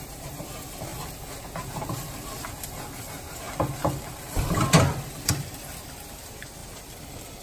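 Egg omelette cooking in a skillet on a gas stove with a steady low hiss, and a slotted plastic spatula knocking and scraping against the pan a few times about halfway through.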